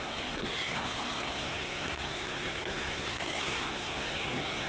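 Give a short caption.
Beef, fried potatoes, onion and tomatoes sizzling steadily in a sach, a wide metal pan over a campfire, with occasional sharp clicks of the slotted ladle stirring against the pan.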